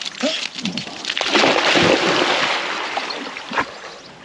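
A dog plunging into lake water and starting to swim: a loud burst of splashing about one and a half seconds in, fading to lighter sloshing as it paddles away.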